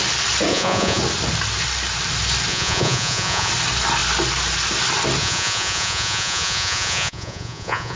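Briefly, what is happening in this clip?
Onion-tomato masala sizzling in a kadhai while a spatula stirs and scrapes it, with short clicks of the spatula against the pan.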